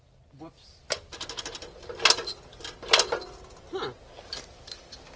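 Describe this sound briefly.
Irregular metal clicks and clanks of parts being handled and fitted onto the housing and lens front of a studio Fresnel light, with a few sharper knocks.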